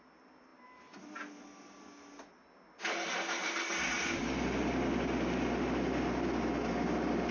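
Nissan Laurel C35 engine started about two and a half seconds in: a loud burst of starter cranking, then the engine catches and settles into a steady idle. It breathes through twin exhaust tips whose silencer inserts are fitted backwards.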